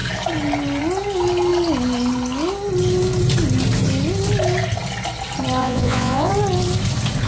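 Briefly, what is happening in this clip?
Kitchen-sink tap running steadily, the water splashing over hair as it is washed.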